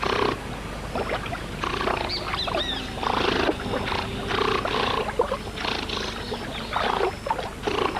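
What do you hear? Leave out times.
A group of giant otters calling.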